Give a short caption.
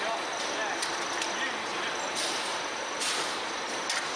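Automatic croissant production line running: a steady mechanical din with sharp clacks coming at frequent, uneven intervals.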